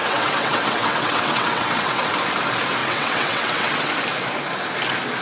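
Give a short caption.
Model railway trains running on sectional track.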